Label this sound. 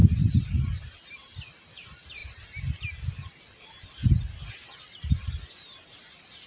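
wind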